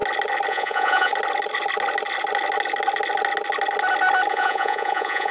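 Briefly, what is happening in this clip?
Stepper motors of a pen plotter built on a Zonestar Z6F 3D printer, driving the pen carriage along its belt-driven X and Y axes. The motors give a steady whine, with short higher tones that come and go as the moves change.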